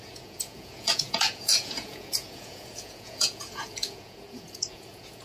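Steel spoon clinking and scraping against a ceramic serving bowl and plates in scattered light clicks, a cluster of them between a half and one and a half seconds in.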